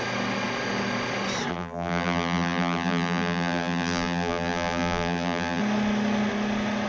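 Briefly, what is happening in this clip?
Electric motor of a radio-controlled model boat running steadily, a constant mechanical whine.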